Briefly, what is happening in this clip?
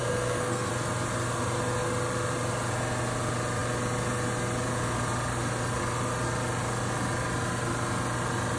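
CWI SandX 26-inch dual drum sander running steadily, a constant motor hum, as wood is carried through under its sanding drums on the conveyor belt.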